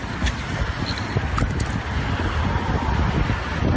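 Steady rumbling outdoor noise of wind buffeting the microphone, with a couple of faint clicks.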